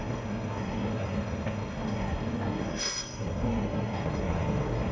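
Steel clutch plates for a U441E automatic transaxle clinking as they are handled and fitted into the case: one bright metallic clink with a short ring about three seconds in, over a steady low hum.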